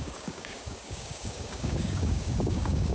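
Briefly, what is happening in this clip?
Footsteps crunching irregularly through dry grass, twigs and stony ground, with wind rumbling on the microphone.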